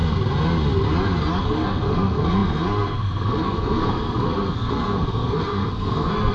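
Jet ski engine revving up and down over and over, its pitch rising and falling two or three times a second, as on a stand-up ski being ridden hard.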